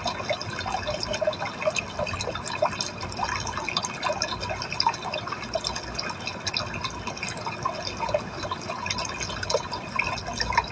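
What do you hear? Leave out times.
Aquarium water trickling: a faint, steady patter of many small irregular drips and splashes.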